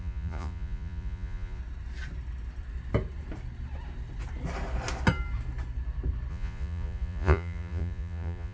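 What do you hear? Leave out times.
Kitchen utensils and a dish knocking and clinking while food is prepared.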